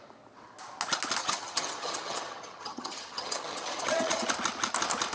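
Airsoft gunfire: bursts of sharp, rapid clicks from shots and BBs hitting plywood and pallet walls. One burst comes about half a second in and another near the end.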